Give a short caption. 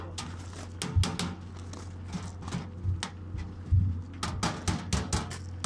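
A small hammer tapping on the edge of a galvanized sheet-metal duct in a quick, uneven run of sharp metallic strikes, some coming in fast pairs, over a steady low hum.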